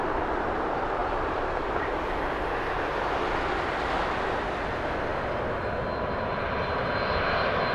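Jet engines of a Boeing 747-8F freighter landing, a steady rushing jet noise as it touches down and rolls out along the runway. Near the end a high steady engine whine joins in, from a Boeing 747-400F freighter on final approach.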